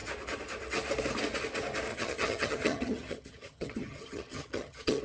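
A 24 mm silvertip badger shaving brush working shaving soap into a lather on a three-day stubble: a faint, quick scratchy swishing that thins to a few separate strokes near the end. This is face lathering, with water just added to a lather that was still too dry.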